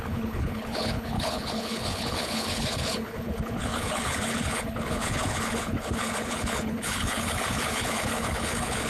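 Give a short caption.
Wood lathe running with a steady motor hum while a flat chisel cuts the spinning wood.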